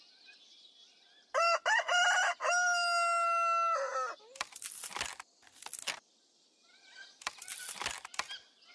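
A rooster crowing once: a few short notes, then one long held note that falls away at the end. Several short rustling noises follow.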